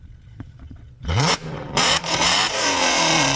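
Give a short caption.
Supercharged Audi S5 with an HMS aftermarket exhaust idling.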